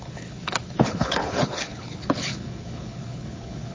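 Handling noises from an opened tuna tin being moved about close to the microphone: a handful of soft clicks, knocks and scrapes over the first two and a half seconds, then quieter.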